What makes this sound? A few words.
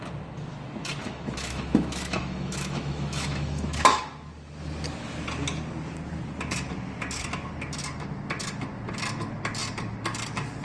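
ratchet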